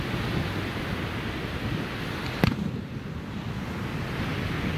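Aerial firework shells going off with sharp bangs: one just after the start, one about two seconds in, and another at the very end. Under them runs a steady low rush of background noise.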